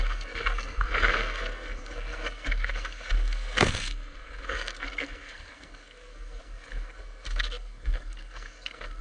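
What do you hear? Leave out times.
Seawater rushing and splashing against a surfboard and the action camera mounted on its nose as the board rides through whitewater, over a constant low rumble.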